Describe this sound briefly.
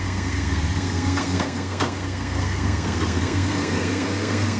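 Diesel engines of a tracked excavator and a wheel loader running under load with a steady low drone, with a few sharp knocks along the way.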